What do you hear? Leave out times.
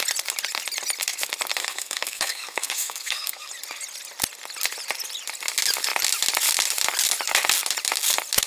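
A large bonfire on a boat crackling and popping densely, with louder spells of crackle coming and going.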